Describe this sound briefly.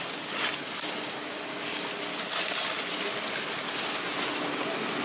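Dry leaf litter crackling and rustling in short bursts as macaques move over it.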